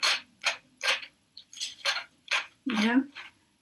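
Hand-twisted pepper mill grinding mixed three-colour peppercorns: about six short rasping turns, one every half second or so.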